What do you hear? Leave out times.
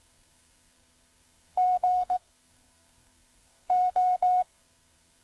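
Morse code practice tone from an ARRL training cassette.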